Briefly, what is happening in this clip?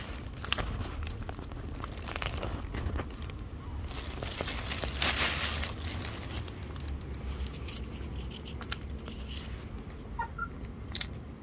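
Chickens pecking at popcorn in the grass: a string of sharp, irregular pecking clicks and crunches.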